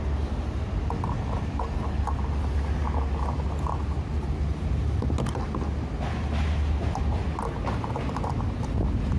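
Plastic fuel filler cap being screwed into a car's filler neck by hand, with scattered small clicks and then several sharper clicks about four and a half to seven and a half seconds in as it is tightened. A steady low hum runs underneath throughout.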